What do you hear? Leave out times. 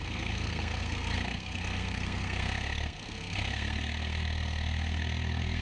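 Swaraj tractor diesel engine running steadily while the tractor and its loaded sand trailer sit bogged in wet sand.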